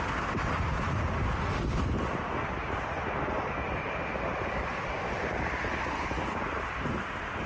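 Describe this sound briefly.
Jet engines of a Boeing 787 airliner fading away after it passes low overhead on final approach, giving way to gusty wind buffeting the microphone.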